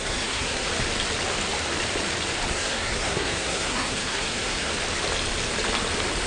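Steady, even hiss of splashing water.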